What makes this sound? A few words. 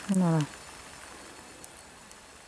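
ambience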